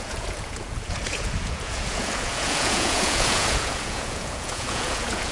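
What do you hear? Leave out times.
Small waves washing onto a sandy beach.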